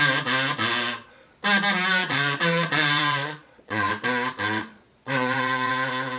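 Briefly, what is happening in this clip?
A kazoo being hummed into, its wax paper membrane buzzing as it plays a short tune in several phrases with brief pauses between them, ending on one long held note.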